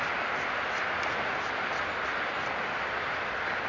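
Steady rush of road traffic on a nearby bridge, with a few faint light clicks over it.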